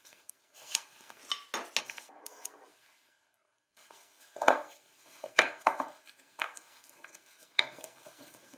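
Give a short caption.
Plywood pieces knocking and scraping as they are handled and set down on a ribbed rubber bench mat, in short irregular clusters of sharp knocks.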